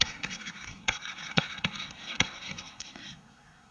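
A stylus writing on a tablet: faint scratching with a string of sharp taps as the strokes land, stopping about three and a half seconds in.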